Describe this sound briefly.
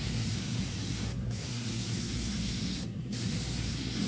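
Aerosol can of painter's guide coat hissing as it sprays a light dusting coat over primer, in about five passes with brief pauses as the nozzle is let go. A steady low hum runs underneath.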